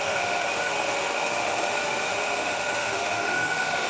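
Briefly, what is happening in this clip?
Belt-driven dough roller machine running steadily, its motor and rollers giving a constant mechanical whine with several held tones as dough is fed through.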